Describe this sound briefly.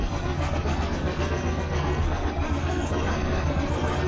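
Steam train running along the rails.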